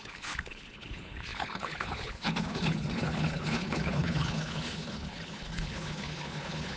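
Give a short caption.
Water from a hose pouring into a plastic jerrycan.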